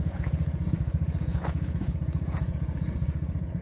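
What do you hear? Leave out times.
An engine running steadily at constant speed, a low rapid drumming of exhaust beats.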